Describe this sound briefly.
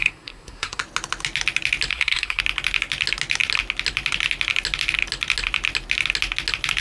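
Fast, continuous typing on a QK60 custom mechanical keyboard with lubed KTT Darling linear switches on a POM plate and GMK Grand Prix ABS keycaps: a full-foam build that sounds a little muted but still clacky. The typing stops briefly a few times.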